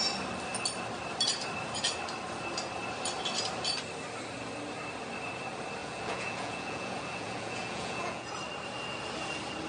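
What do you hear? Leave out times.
Metalworking machinery running steadily with a high, constant whine.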